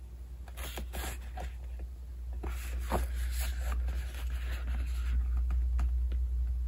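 Hands handling GoPro Hero 11 Black packaging: scraping, rustling and small clicks of cardboard and plastic, busiest in the middle, over a steady low hum.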